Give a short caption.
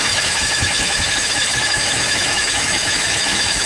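Belt-driven paint mill and the stationary engine driving it running steadily: a continuous mechanical whir with a high whine over it, on a trial run to see whether the flat belt stays on the pulley.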